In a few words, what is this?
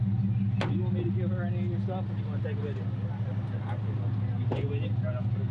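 car engine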